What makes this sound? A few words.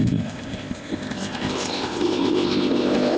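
miniature locomotive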